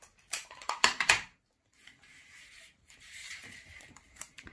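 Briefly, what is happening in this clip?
Sellotape being pulled from a desktop tape dispenser and torn off: a few light clicks.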